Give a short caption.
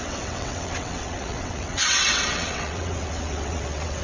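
Sany crawler excavator's diesel engine running steadily.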